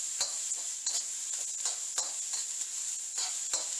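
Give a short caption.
Diced onion, garlic and bell peppers sizzling in hot oil in a black steel wok, with a metal spatula scraping and knocking against the pan again and again as they are stir-fried.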